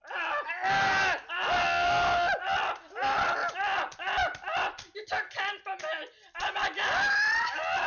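Girls screaming and yelling loudly without words, in long high-pitched shrieks broken by short gaps, starting a moment in.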